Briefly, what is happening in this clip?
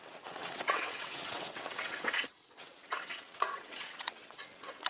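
Dry grass and twigs of a bird's nest rustling and crackling as a fledgling is handled and set back in it, with scattered small knocks.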